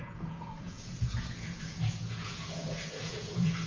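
Water rushing out of a newly installed bathtub through its opened pop-up drain, a steady gush that sets in about a second in. The tub is being drained to test the new drain connections for leaks.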